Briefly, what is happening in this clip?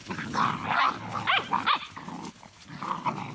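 Briard dogs at play, puppies with an adult.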